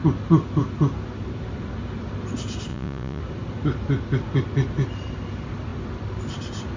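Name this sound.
owl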